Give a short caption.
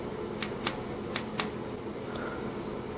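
Sharp clicks of small push-buttons being pressed on a homemade microcontroller board, sometimes singly and sometimes several in quick succession, over a steady low hum.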